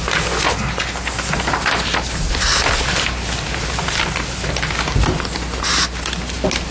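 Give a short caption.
Irregular rustles, clicks and light knocks, like papers being shuffled and things handled near the microphones, over a steady low electrical hum.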